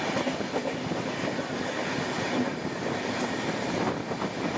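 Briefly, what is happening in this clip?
Express passenger train running at speed, heard from inside a coach: a steady rumble of wheels on the rails.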